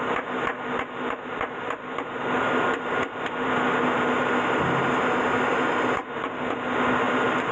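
Sharp hard taps in short runs of about three a second, knocking on a magnetic contactor that won't pull in. A steady machine hum runs underneath.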